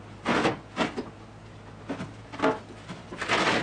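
Short clunks and knocks of loose parts handled against the bare sheet-metal floor and panels of a stripped car body shell, three quick ones and then a longer scrape near the end.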